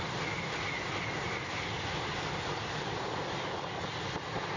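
Tohoku Shinkansen train passing at high speed just out of a tunnel: a steady rush of air and rail noise, with a faint high whine in the first couple of seconds.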